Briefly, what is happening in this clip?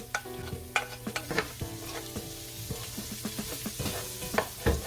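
Wooden spatula stirring and scraping diced potatoes, carrots and ground beef in a metal frying pan, with frequent clicks and scrapes over a steady sizzle of frying.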